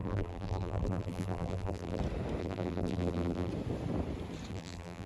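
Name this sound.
wind and surf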